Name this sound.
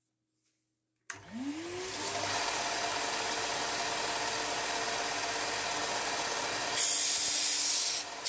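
band saw, disc sander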